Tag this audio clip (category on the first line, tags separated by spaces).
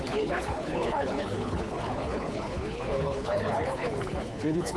Soundscapes > Urban
Tascam-DR-40X spanish chatter voices street field-recording market people